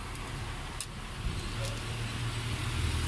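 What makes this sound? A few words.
traffic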